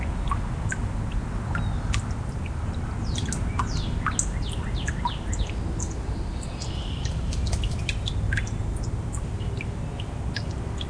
free use
tea garden recording H6 Zoom stereo